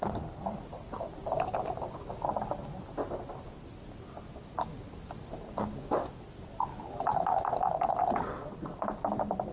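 Backgammon checkers and dice clicking and clacking on the board in fast play, with a dense run of rapid clacks from about six and a half to eight seconds in.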